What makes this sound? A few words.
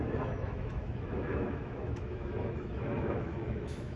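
jet airliner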